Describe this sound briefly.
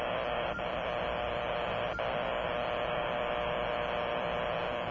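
Powerline interference heard through a Kenwood TS-480 transceiver in AM mode: a steady, harsh static that keeps on as the radio is tuned across the 10 m and 6 m bands.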